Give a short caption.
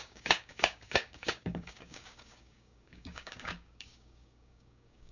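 A tarot deck being shuffled by hand.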